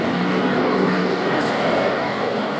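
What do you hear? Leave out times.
A road vehicle, likely a large one, passing outside.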